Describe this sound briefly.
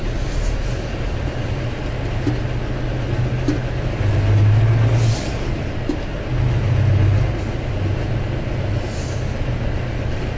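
Heavy truck's diesel engine running, a steady low rumble that swells and eases a little as the truck moves at low speed.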